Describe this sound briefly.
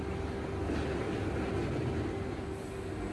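Heavy construction machinery running with road traffic going past: a steady engine hum over a traffic rumble.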